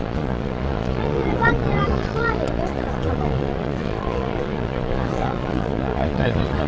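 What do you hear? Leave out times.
Crowd hubbub: many people talking at once in a large open-air crowd, with no single voice standing out, over a steady low rumble.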